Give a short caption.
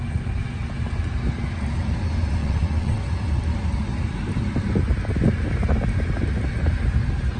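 Tesla Model 3 cabin blower fan running at its maximum setting, air rushing steadily out of the dashboard vents.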